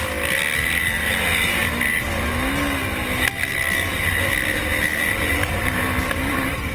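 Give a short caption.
Yamaha YZ250F four-stroke single-cylinder dirt bike being ridden on a trail, picked up by a helmet camera.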